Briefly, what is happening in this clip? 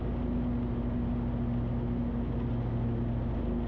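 Cub Cadet 2554 garden tractor's engine running steadily under load while mowing with its mower deck engaged, a constant drone with a slow, regular throb in its low hum.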